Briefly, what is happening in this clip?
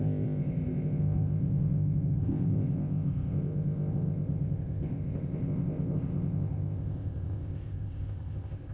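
Royal Enfield Meteor 350's single-cylinder engine running at low speed. Its note rises and falls several times as it speeds up and slows.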